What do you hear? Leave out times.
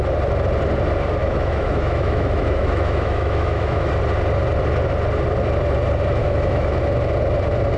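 Harley-Davidson Pan America's Revolution Max 1250 V-twin running at a steady, unchanging pitch as the motorcycle is ridden, with a constant low rumble underneath.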